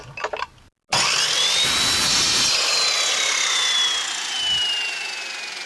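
Ryobi sliding mitre saw starting about half a second in with a rising whine and cutting through a spruce board. The blade then winds down with a slowly falling whine. A few light knocks of handling come before it starts.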